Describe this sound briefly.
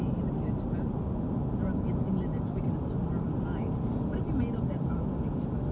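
Steady low rumble of road and engine noise heard inside a moving car's cabin.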